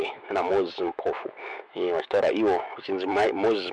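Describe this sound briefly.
Speech only: one voice talking without a break.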